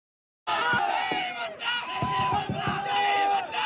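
Dead silence for under a second, then a crowd of men shouting slogans together, with long drawn-out cries overlapping.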